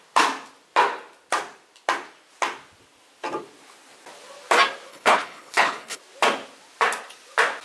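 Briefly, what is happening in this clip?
A hand tool striking repeatedly.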